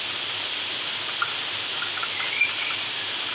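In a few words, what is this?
mouse click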